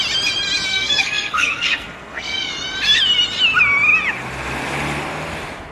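Two domestic cats fighting: two long, high, wavering yowling screams, one after another with a short break between, then a brief burst of noise as the fight breaks off.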